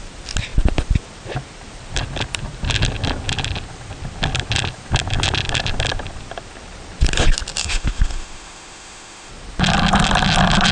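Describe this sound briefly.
Off-road tyres crunching and scraping over a loose, stony trail, with scattered clicks and rattles.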